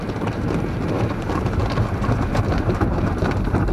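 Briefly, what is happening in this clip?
Water spray from a tunnel car wash pattering and drumming on a car's windshield and body, heard from inside the car, over a steady low rumble.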